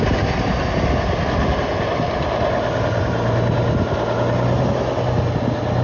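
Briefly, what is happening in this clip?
1994 Kenworth T800 heavy-truck diesel engine running as the bobtail tractor drives a slow loop.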